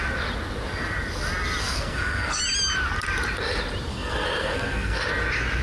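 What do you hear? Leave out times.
Very young kittens mewing.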